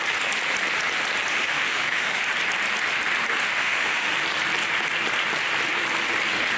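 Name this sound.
applause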